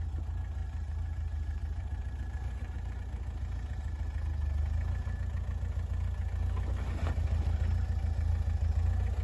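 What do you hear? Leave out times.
Toyota Land Cruiser 70-series 4x4 engine running at low revs under load as it crawls up a rocky track, a steady low rumble with a few knocks of tyres and underbody on rock.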